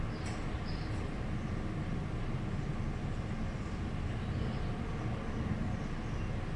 hinterhof, eine baustelle, wind, in der ferne eine demo
a courtyard, a construction site, wind, a union's demonstration in the far
Berlin, Germany, 25 April 2015, 16:12